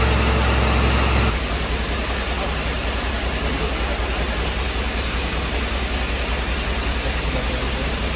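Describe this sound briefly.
An engine running steadily, a low hum with a fine even pulse.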